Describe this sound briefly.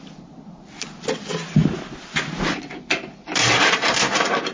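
Metal parts and a loop of chain clinking, rattling and knocking as they are handled and fitted onto a chainsaw winch on a metal table, with a few louder knocks.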